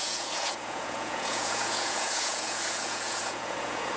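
Ryobi benchtop belt sander running, its belt sanding a laminated wooden landing-net hoop with a steady gritty hiss. The hiss thins briefly under a second in, comes back, and eases again near the end as the hoop is lifted off the belt.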